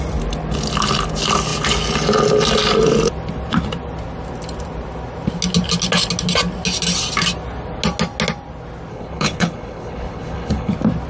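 Coffee being made in a French press: a pour into the pot lasting a couple of seconds, then a spoon stirring and clinking against the carafe, followed by a few sharp taps and clicks as the plunger lid is fitted on near the end.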